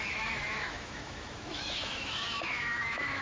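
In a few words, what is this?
cat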